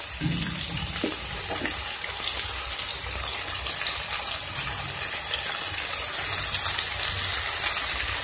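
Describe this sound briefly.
Whole bommidalu fish with onions and green chillies sizzling in hot oil in a pot, a steady hiss as they soften in the oil before the salt and chilli powder go in.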